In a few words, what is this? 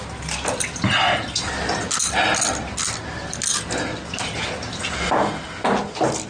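water tap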